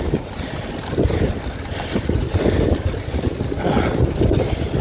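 Strong wind buffeting the microphone in uneven gusts, a low rumble that swells and drops.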